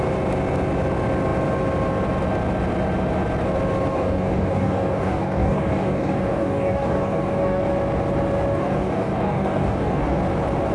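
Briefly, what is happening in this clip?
A 2011 New Flyer D60LFR articulated diesel bus with a Cummins ISL 330 engine, heard from inside while under way: steady engine drone and road noise, with a whine that slowly falls in pitch.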